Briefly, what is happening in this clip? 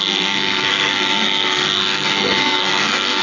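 Wahl electric hair clipper running with a steady buzz while it cuts hair short at the nape over a comb.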